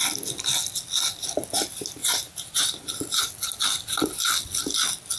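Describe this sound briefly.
A frozen pink bath sponge being chewed: rapid crisp crunches and crackles of its icy crust.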